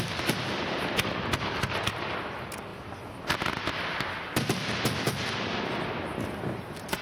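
Aerial fireworks shells bursting in a rapid barrage of sharp bangs over continuous crackling. A heavy volley hits at the very start, and another comes about four seconds in.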